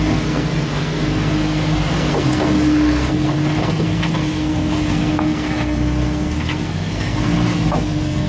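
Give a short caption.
Rock-crawling Jeeps' engines running at low speed and revving up and down as they climb over boulders, with scattered knocks and scrapes of tyres and underbody on rock.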